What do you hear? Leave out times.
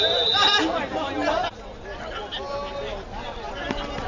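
Several people's voices overlapping in casual chatter and calls.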